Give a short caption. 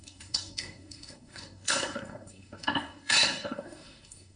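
Metal spoon clinking and scraping against a metal frying pan and a glass Pyrex baking dish as vegetables are spooned in and spread. There are several sharp, ringing clinks.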